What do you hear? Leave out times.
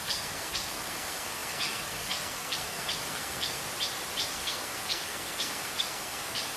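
An unseen animal calling from the tree canopy.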